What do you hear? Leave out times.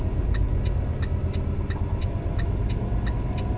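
Volvo VNL 780 semi truck's diesel engine running steadily, heard inside the cab, with a fast, even ticking throughout.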